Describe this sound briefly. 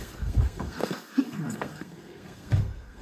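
Aerosol hair-colour spray can hissing as it is sprayed onto hair.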